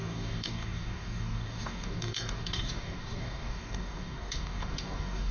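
Spark plug being handled and fitted into a motorcycle's air-cooled cylinder head: a handful of sharp, light metal clicks and taps, several close together in the middle, over a steady low hum.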